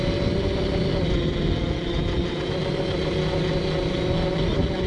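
DJI Flamewheel F450 quadcopter's electric motors and propellers in flight, picked up by the camera on the drone. A steady multi-pitched whine sits over a low, rushing rumble.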